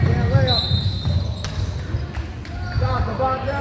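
A basketball bouncing on a hardwood gym floor during play, with players and spectators shouting in the hall's echo. A brief high squeak comes about a second in.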